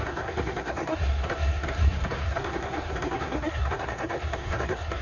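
1986 Ford Mustang V8 running unevenly on its first cold start after winter storage, its low exhaust pulses coming in irregular uneven clusters.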